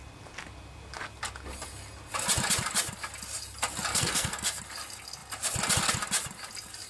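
A 10 hp Briggs & Stratton generator engine being cranked over without firing, starting about two and a half seconds in, with a rhythmic puffing of air escaping on each compression stroke. The owner takes the puffing for a blown head gasket, since the engine has fuel and spark.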